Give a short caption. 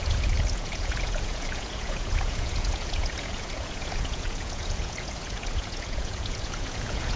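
Rain falling: an even hiss with a low rumble underneath.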